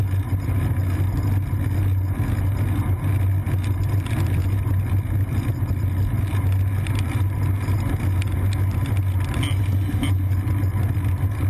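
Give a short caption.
Steady loud low rumble of a bicycle rolling along a wet paved path, heard through a GoPro Hero 2 clamped to the seat post in its housing: tyre, road-vibration and wind noise.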